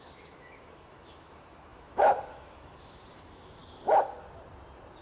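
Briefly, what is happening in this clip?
A dog barking in short single barks.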